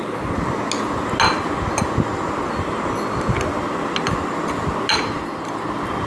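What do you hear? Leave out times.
Spoon clinking against a bowl while stirring raita.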